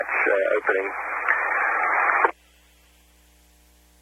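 A voice over a narrow-band radio link with a hiss behind it, the transmission cutting off abruptly about two and a half seconds in, leaving near silence.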